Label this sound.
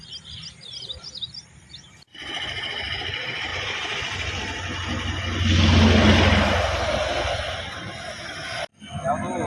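stream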